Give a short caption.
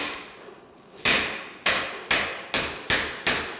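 Ball-peen hammer striking a steel punch held against the outboard CV joint of an ATV drive axle, driving the joint off the axle: a single blow.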